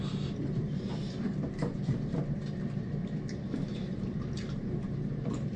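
Eating sounds of people eating with their hands: scattered small wet clicks and smacks of chewing and picking at noodles, rice and fried chicken, over a steady low hum.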